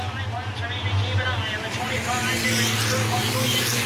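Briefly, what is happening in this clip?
A field of short-track stock cars running laps together, their engines droning steadily. Cars repeatedly pass close by, the sound swelling and fading with each pass.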